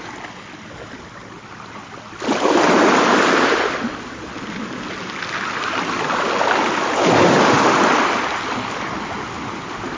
Patmos, Vagia, Griechenland - Meeresstrand, Kies